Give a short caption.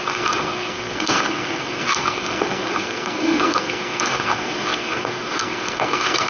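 Lock pick and tension wrench working the pin stacks of an Assa-Abloy SCD six-pin lock: faint, irregular sharp clicks and ticks as pins are lifted and set, with a few louder clicks spread through.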